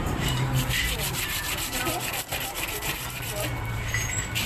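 Quick, repeated rubbing strokes of a bicycle freehub part being rubbed clean by hand.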